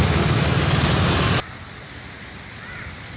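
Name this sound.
wind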